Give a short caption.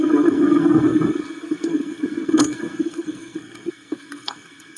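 Rain dripping onto the nest camera in a storm: irregular sharp drips and taps.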